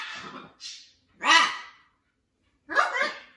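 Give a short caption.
Macaws calling.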